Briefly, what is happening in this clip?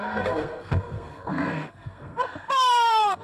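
Snowmobile engine climbing through deep snow, its pitch rising and falling with the throttle.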